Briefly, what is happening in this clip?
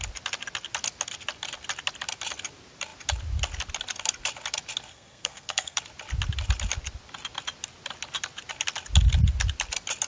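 Typing on a computer keyboard: rapid, uneven keystroke clicks.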